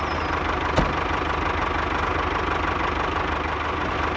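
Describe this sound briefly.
Engine of a miniature DIY walking tractor running steadily with a constant drone.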